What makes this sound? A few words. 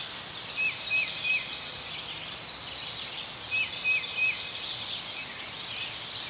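wild turkey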